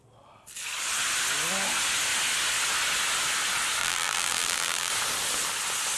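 Ant eggs dropped into hot oil in a pan over a wood fire, setting off a loud, steady sizzle that starts suddenly a little under half a second in and keeps going as they are stirred.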